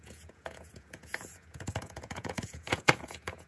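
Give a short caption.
Scissors snipping through a handmade glossy paper blind bag, among bursts of paper rustling and crinkling as the bag is handled and paper cards are pulled out of it.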